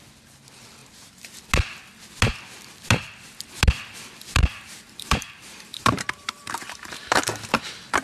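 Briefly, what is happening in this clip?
Hatchet splitting firewood into kindling on a wooden chopping block: a series of sharp chops.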